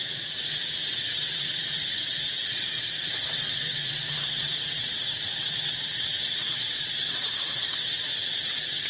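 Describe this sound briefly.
Steady, high-pitched drone of insects in chorus.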